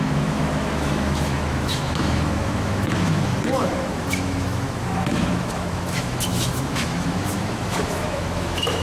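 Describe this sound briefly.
Basketball bouncing on an outdoor hard court during a pickup game: irregular dribbles and bounces with players' footfalls, and voices in the background.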